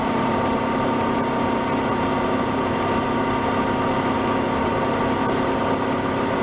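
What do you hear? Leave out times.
Honda CB500X's parallel-twin engine running steadily at cruising speed.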